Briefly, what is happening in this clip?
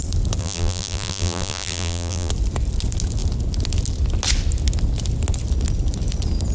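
Wood fire burning in a fireplace: a steady low rumble of flames with irregular sharp crackles and pops, a handful of louder pops standing out.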